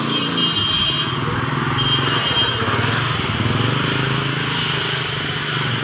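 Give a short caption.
A motor engine running steadily with a low drone.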